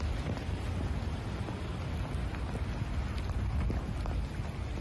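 Rain and hail coming down on wet pavement: a steady hiss with scattered sharp ticks of single impacts.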